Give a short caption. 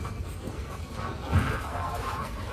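A pack of dogs whining softly while they wait to be fed.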